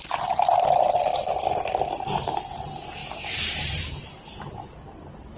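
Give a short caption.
Beer poured from an opened aluminium can into a stemmed glass.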